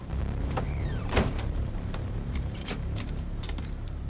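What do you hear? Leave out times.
Wooden shed door being worked open, its metal latch rattling and clicking.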